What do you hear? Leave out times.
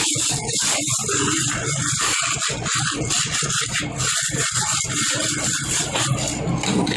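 A plastic-gloved hand kneading and squishing a raw meatloaf mixture of ground beef and crushed crackers in a ceramic bowl: irregular rustling and squelching strokes.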